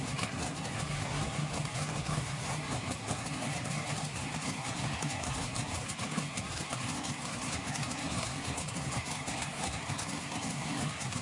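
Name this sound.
race car engine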